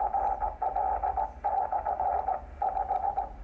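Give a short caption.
A 10 GHz rain scatter signal received in USB on a Yaesu transceiver's speaker.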